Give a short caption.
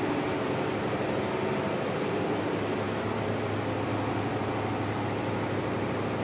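Ricardo diesel generator set's engine running loud and steady at constant speed, an even drone with no change in pitch.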